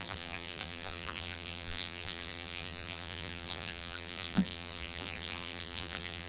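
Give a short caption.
Rain falling on a lake and the forest around it: a steady hiss full of separate close drop ticks, with a few louder single drops.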